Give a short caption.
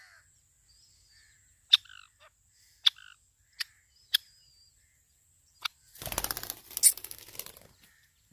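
Grey francolin chicks peeping softly and repeatedly.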